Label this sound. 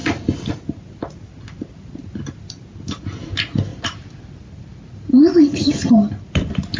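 child voice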